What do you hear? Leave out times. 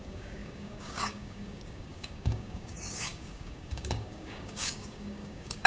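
A knife slicing through tomatoes held in the hand, with the wedges dropping into a glass bowl: a series of soft, irregular clicks and taps.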